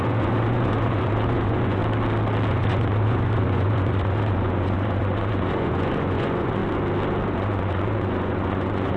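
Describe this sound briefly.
Triumph Spitfire's four-cylinder engine running at a steady cruise, its note holding nearly constant pitch, over steady road noise.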